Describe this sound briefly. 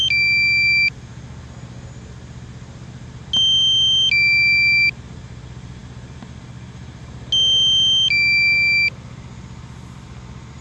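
DJI Mavic Pro low-battery alarm.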